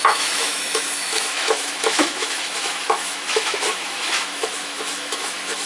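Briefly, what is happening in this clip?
Kitchen knife slicing raw gurnard into thin sashimi strips on a wooden cutting board: irregular sharp knocks of the blade meeting the board.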